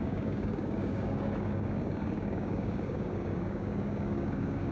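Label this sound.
ship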